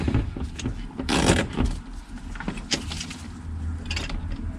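Handling noises as a fuel line is worked back onto a fuel pump assembly: a scraping rustle about one and a half seconds in, then a few short clicks.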